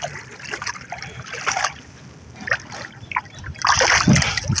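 Shallow sea water splashing and trickling around a small outrigger boat as it is pushed through the shallows, with a run of louder splashes starting about four seconds in.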